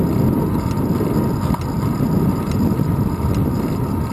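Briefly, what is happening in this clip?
Wind buffeting and road rumble on a handlebar-mounted GoPro Hero 2 as the bicycle rolls along an asphalt road: a loud, steady low rumble that swells and dips.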